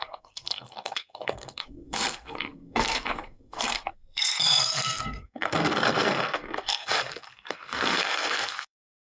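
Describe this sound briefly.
Mixed nuts and dried fruit rattling as they are poured from a plastic jar into a bowl. After a short pause, they are stirred and tossed by a gloved hand with sliced almonds in a glass bowl, giving many short crunches and rustles.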